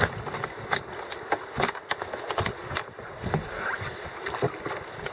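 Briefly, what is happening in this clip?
Two sea kayaks rafted side by side, hulls and paddles knocking and clicking together irregularly as the boats are held alongside, over a steady wash of water.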